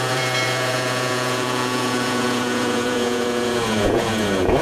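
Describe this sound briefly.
Tuned two-stroke Derby Euro 3 moped engine running on a roller dyno while being run in after a rebuild, held at steady revs.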